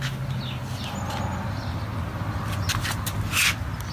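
Outdoor ambience: small birds chirping repeatedly over a low steady hum, with a brief rustling noise about three and a half seconds in.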